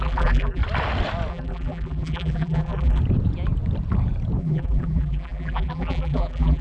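Sea water splashing and sloshing against a camera held at the surface while a person wades chest-deep, with many small splashes and a steady rumble of wind on the microphone.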